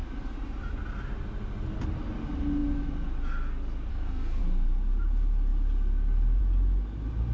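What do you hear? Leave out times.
Lorry's diesel engine and road noise heard inside the cab while driving.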